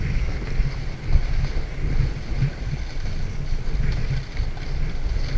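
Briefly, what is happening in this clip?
Wind buffeting the microphone, low and rumbling, over the continuous hiss and scrape of a sit-down snow sled sliding down a snowy slope.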